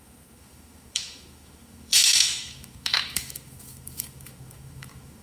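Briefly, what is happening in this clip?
Sharp clicks and taps from a small glitter wand bottle being handled and its cap twisted open.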